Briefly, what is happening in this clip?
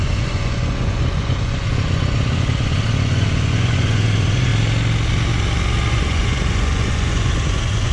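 Motorcycle engine running at moderate road speed, heard from the rider's seat over wind and road noise; its note rises and falls with the throttle.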